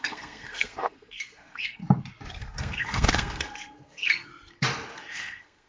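Caged budgerigars fluttering their wings against a wire cage in several short bursts.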